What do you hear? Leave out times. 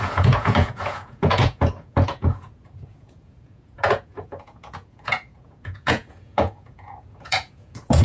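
Hard plastic parts of a Hoover upright vacuum cleaner being handled and fitted together by hand: scattered clicks and knocks.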